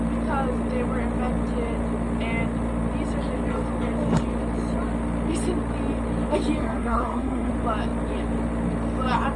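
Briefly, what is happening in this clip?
A girl's voice speaking in short, indistinct snatches over a steady low hum.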